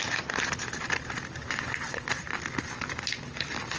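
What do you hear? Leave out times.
Origami paper being handled and folded, an irregular run of small crinkles and crackles as paper pieces are bent and slid together.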